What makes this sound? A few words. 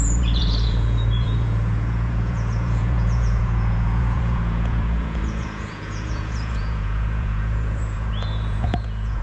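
bird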